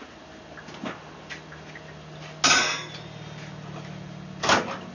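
Glass pie pan and microwave door being handled: a light click, then two loud short clattering knocks about two seconds apart, over a low steady hum.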